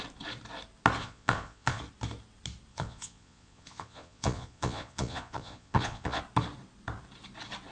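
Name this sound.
spoon stirring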